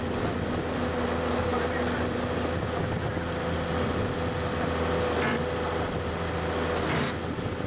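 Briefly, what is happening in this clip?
Tracked hydraulic excavator's diesel engine running steadily at a low hum.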